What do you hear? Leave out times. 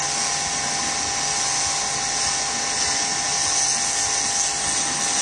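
Starq W3 1800W electric pressure washer running steadily, its motor giving a high, even whine over the hiss of the water jet spraying the ground.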